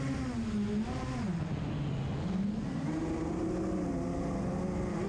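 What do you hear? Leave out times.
A 250-size FPV quadcopter's electric motors and propellers whining in flight.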